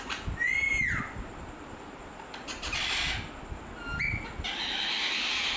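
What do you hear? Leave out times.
Alexandrine parakeets calling.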